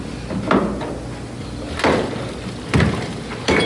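A spatula knocking against the side of a glass mixing bowl while stirring thick zucchini fritter batter: about five soft, irregular knocks, the last one followed by a brief ringing tone.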